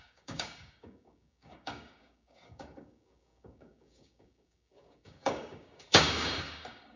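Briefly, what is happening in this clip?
A screwdriver prying and scraping at the seam of a car's sheet-metal roof panel: irregular scrapes and knocks.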